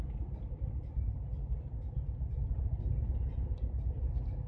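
Steady low engine and road rumble inside the cab of a GAZelle van cruising on a highway.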